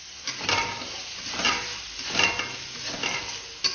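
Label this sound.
frying food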